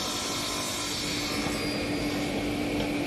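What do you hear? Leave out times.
Radial arm saw motor coming up to speed with a steady hum.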